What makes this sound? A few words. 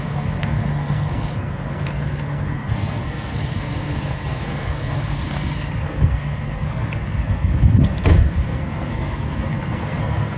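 motor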